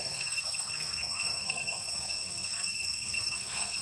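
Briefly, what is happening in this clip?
Steady, high-pitched drone of insects: one unbroken tone with its overtones, under a faint hiss.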